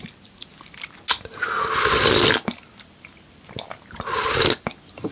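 A person slurping ramen broth and noodles from the rim of a bowl: two slurps of about a second each, with a single sharp click a little before the first.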